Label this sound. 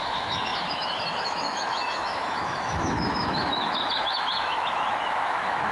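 songbird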